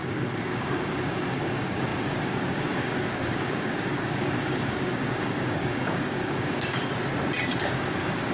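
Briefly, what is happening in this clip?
Green bell pepper stir-frying in a stainless steel wok over a high gas flame: a steady sizzle, with a metal spatula scraping and clanking against the wok now and then.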